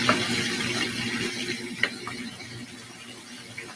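Hamburger patties sizzling in a frying pan with a lot of liquid in it, a steady hiss that slowly dies down. A few light clicks of the metal spatula and tongs against the pan.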